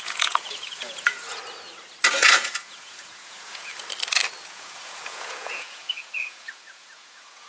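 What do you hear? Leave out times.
Boiling water poured from a metal pot into a cup.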